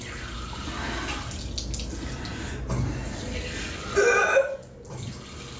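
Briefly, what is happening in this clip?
Water running steadily in a tiled restroom.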